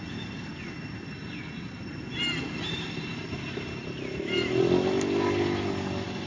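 A motor vehicle, such as a motorcycle, passing faintly: its engine hum swells about halfway through and fades away. Short high chirps sound now and then over a steady high-pitched whine.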